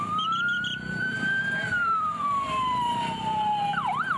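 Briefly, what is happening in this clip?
Police vehicle siren wailing: the tone slides slowly down, jumps up and climbs, slides down again.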